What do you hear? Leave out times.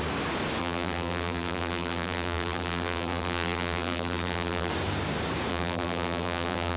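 Steady rushing noise of the sea breaking on a beach, with a low engine rumble from cars passing on the seafront road that swells and fades.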